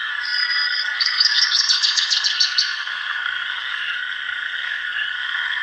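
A steady outdoor animal chorus of fine, rapid pulsing calls. About a second in, a rapid run of about a dozen short, falling chirps rises above it and stops by two and a half seconds in.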